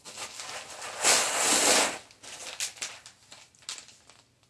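The end of a cardboard shipping box being torn open: a ripping sound lasting about a second, then scattered rustling and crinkling of the plastic wrapping with a few light clicks.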